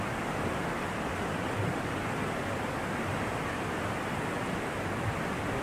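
Steady rush of a fast mountain stream tumbling over rocks.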